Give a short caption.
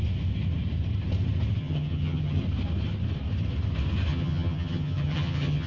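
Small open-sided tourist train rolling along, heard from inside the carriage: a steady low rumble with scattered clicks and knocks from the wheels and carriage.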